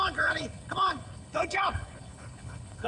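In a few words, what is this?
man's voice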